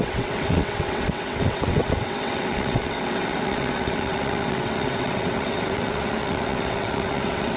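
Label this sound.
spray booth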